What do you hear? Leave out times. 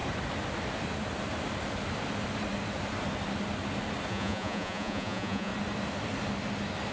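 Freight train passing close by.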